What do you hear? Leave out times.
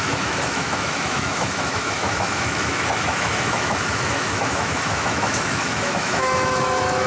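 Passenger train running along the track, heard from inside a coach: a steady rumble of wheels on rails with light clicks.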